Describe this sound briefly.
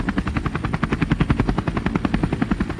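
Rotor blades beating in a rapid, steady pulse.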